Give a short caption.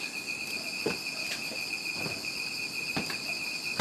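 Crickets trilling steadily in a high, continuous pitch, with a few short clicks scattered over it.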